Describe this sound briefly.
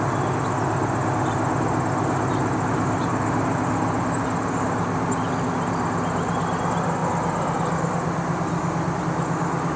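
GE AC6000CW diesel-electric locomotive's V16 engine running under load at a distance as it leads a loaded ore train, a steady low rumble. Insects chirp faintly over it.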